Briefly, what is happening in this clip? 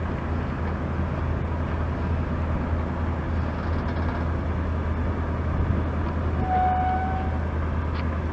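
Gasoline engine of a 1976 Bantam truck crane running at a steady idle, a low, even hum.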